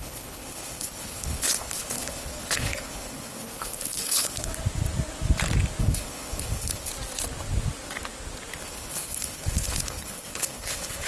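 Roasted small birds being torn apart by hand and chewed: crisp crackles and snaps of charred skin and bone, with soft chewing thumps. A faint insect buzz comes and goes.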